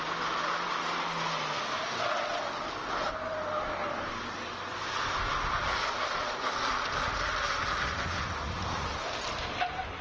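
Small hatchback slalom car driven hard through a cone course, its engine note rising and falling as it accelerates and brakes between the cones.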